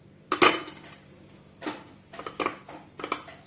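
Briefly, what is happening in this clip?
Metal spoon knocking and scraping against a ceramic bowl as it spoons flour batter over cassava pieces, in irregular clinks.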